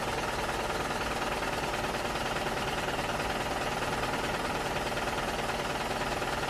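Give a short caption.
Steady, rapid engine-like knocking clatter, unchanging in level, as of a diesel truck engine running.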